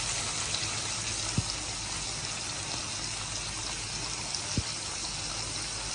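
Meat sizzling on a charcoal-heated tabletop grill pan, a steady hiss, with a few light clicks.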